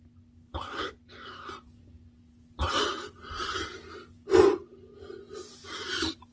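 A man breathing hard through push-ups: a series of forceful exhales and gasps at uneven intervals, over a faint steady hum.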